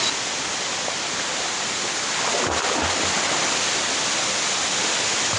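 Steady rushing of a waterfall and its stream, with a few short knocks about halfway through and again near the end.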